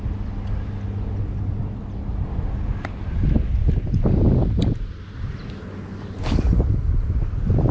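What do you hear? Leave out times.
Wind buffeting the camera microphone in strong, uneven gusts.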